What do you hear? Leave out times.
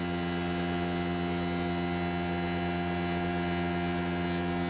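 Vacuum pump truck's engine and PTO-driven vacuum pump running at a steady, loud drone, ready to suck out a portable toilet tank.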